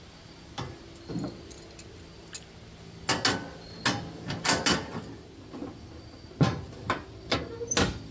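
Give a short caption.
A two-burner camp stove being folded up.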